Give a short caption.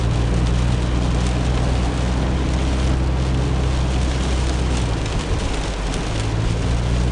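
A car driving on a wet highway in the rain, heard from inside the cabin.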